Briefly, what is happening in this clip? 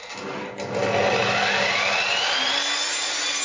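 A few clicks and knocks.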